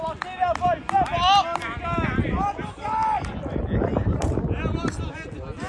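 Footballers shouting on the pitch: several raised, drawn-out calls in the first few seconds and again near the end, reacting to a missed shot at goal. Short sharp knocks are scattered between the calls.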